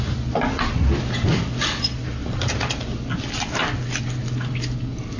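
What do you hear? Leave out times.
Keys on a key ring jangling and clicking as they are handled.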